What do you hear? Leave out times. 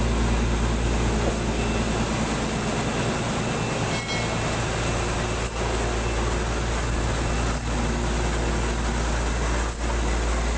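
A borewell drilling rig and its truck-mounted ELGI air compressor running.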